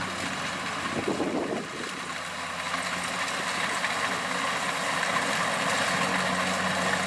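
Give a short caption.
Kubota DC-70 Plus rice combine harvester working under load as it cuts and threshes rice: a steady diesel engine drone under the rushing whir of its cutter and threshing machinery.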